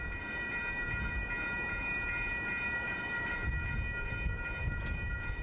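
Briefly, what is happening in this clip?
Freight train cars rolling through a grade crossing, wheels rumbling and clacking, while the crossing bell rings steadily.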